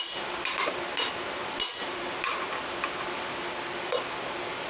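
Small hammer tapping a steel socket set in the end of the shaft inside a Honda Foreman 500 rear differential case, driving the ring gear out. About eight sharp metal-on-metal taps at uneven intervals, each with a short ring.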